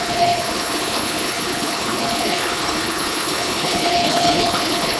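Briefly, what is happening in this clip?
A vacuum-type cleaning machine, such as a carpet extractor or vacuum, runs steadily over an area rug with a constant whine, cleaning up cat vomit or urine.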